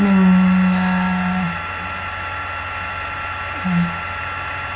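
A voice holding a long hesitant "ừm" of about a second and a half, then a short one near the end, over a steady electrical hum.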